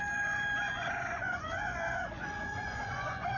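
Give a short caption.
A yard full of roosters crowing, many long calls overlapping one another without pause.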